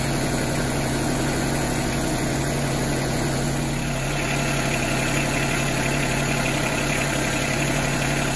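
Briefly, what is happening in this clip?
Yanmar SA324 compact tractor's three-cylinder diesel engine idling steadily while the loader is worked on the joystick.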